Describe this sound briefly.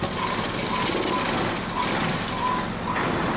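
Electric motor-driven sewing machines: a steady motor hum.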